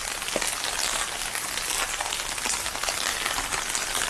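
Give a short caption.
Steady rain, with many small drops ticking irregularly on an umbrella overhead.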